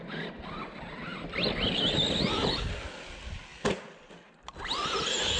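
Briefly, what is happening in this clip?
Arrma Big Rock RC monster truck's electric motor and drivetrain whining in three bursts of throttle, the pitch rising with each burst.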